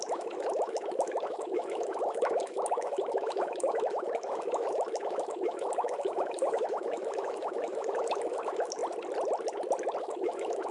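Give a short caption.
Steady bubbling water: an aquarium-style underwater ambience of continuous fine bubbling, unchanging throughout.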